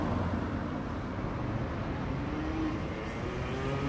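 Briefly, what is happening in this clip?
Alstom TFS low-floor tram approaching along a curve of street track, its traction motors whining up in pitch as it gathers speed over steady street traffic noise.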